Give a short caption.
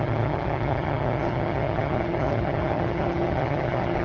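NOHAB MY-class diesel-electric locomotive with its EMD two-stroke engine running steadily as it approaches at the head of a freight train, growing steadily louder.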